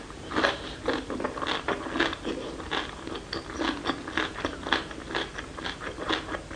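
Close-miked chewing of a mouthful of curry-soaked basmati rice: wet, sticky mouth clicks and smacks, about two or three a second, with a sharper click near the end.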